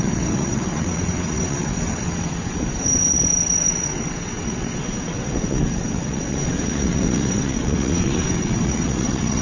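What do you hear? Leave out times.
Town street traffic: cars driving slowly past, their engines and tyres making a steady rumble that swells and fades.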